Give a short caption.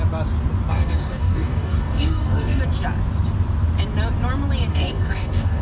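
Steady low drone of a Chevrolet van's engine and tyres at highway speed, heard from inside the cabin, with conversation over it.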